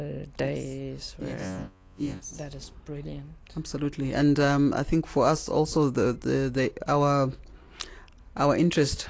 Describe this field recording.
we are in the Lusaka National Museum... on invitation of Mulenga Kapwepwe, i had just been able to join a discussion of a resourceful group of women, among them artists, bloggers, writers, an architect, a lawyer…; they belong to a Cooperative of ten women who are the makers and movers of what is and will be the Museum of Women’s History in Zambia. After the meeting, I managed to keep Mulenga and Samba Yonga, the co-founders of the Women’s History Museum for just about long enough to tell us how this idea and organisation was born, what’s their mission and plans and how they will go about realizing their ambitious plans of inserting women’s achievements into to the gaping mainstream of history… (amazing work has been done since; please see their website for more)